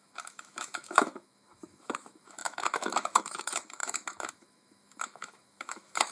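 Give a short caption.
A Cardigan Welsh Corgi puppy pawing and mouthing a plastic ring-track cat toy: irregular bursts of scratching, clicking and crinkling, with short pauses between.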